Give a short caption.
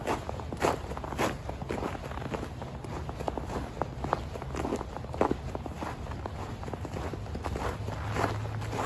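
Quick footsteps of winter boots crunching through snow, a steady stride of short crunches with a few heavier steps.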